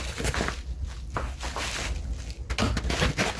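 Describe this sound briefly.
Padded mailer envelope crinkling and rustling in irregular crackles as it is handled and opened to take the item out.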